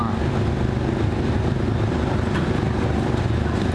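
Steady low engine rumble with a constant hum, unchanging throughout.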